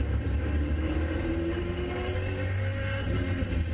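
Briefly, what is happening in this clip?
Pro Late Model race car's V8 engine at racing speed, its pitch repeatedly climbing under throttle and dropping back as it lifts, over and over without a break.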